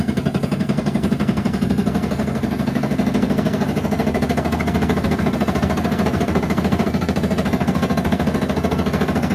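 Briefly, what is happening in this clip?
Bush Rapid 15 washing machine on its final spin.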